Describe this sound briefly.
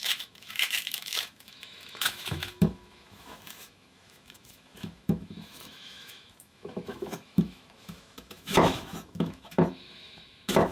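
Dry papery vegetable skins crinkling as they are peeled.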